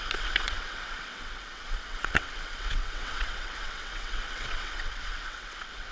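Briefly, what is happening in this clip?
Whitewater rapids rushing around a kayak paddling down through them, swelling and easing as the boat passes through the drops, with a heavy low rumble underneath.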